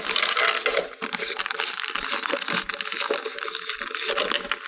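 Plastic bag crinkling with small plastic clicks and scrapes as a Clack water-softener bypass valve is worked off the control valve by hand. The handling noise dies away about four and a half seconds in.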